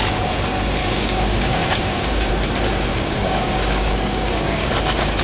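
Steady rushing outdoor noise with a low rumble and a faint steady hum, with no distinct events.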